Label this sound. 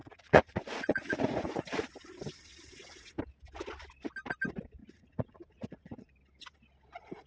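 cloth wiping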